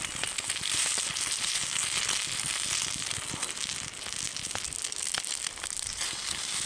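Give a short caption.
Egg and flatbread frying in a cast-iron skillet over a wood fire.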